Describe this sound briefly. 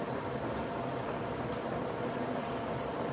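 Turret lathe running steadily with an aluminium blank turning in its chuck.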